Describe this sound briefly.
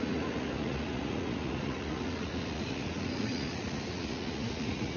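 Tokaido Shinkansen N700-series train pulling into the platform and running close past with a steady rumble. Its motor whine falls slowly in pitch as the train slows for the station stop.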